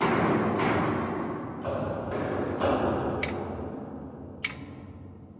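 Solenoids knocking on a resonant metal sheet, the vibrations picked up by piezo elements and played through speakers: about seven irregularly spaced metallic knocks, each leaving a long ringing decay.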